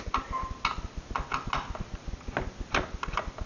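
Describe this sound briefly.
Irregular plastic clicks and taps from hands working on the case of an Esky radio-control transmitter as its back is unscrewed and lifted off.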